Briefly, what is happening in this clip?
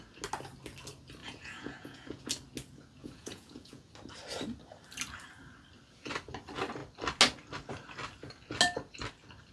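Two people eating sujebi, hand-torn dough soup: close-up chewing, with many irregular sharp clicks of chopsticks and spoons on ceramic bowls.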